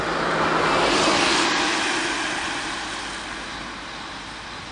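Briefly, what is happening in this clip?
A road vehicle passing by.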